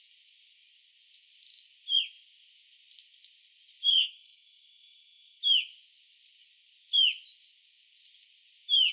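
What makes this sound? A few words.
chaffinch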